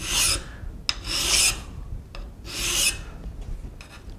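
Hand file rasping across the outside edge of a cast-iron steam-engine box bed casting in three slow strokes about a second and a half apart, deburring its rough, sharp edges.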